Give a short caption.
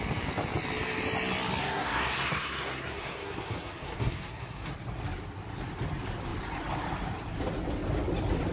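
Inside a moving passenger bus: steady engine and road noise, with occasional sharp knocks and rattles from the body.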